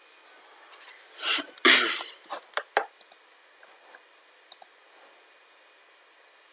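A few quiet computer mouse clicks, scattered and single, with a short breathy rush of noise about one and a half seconds in.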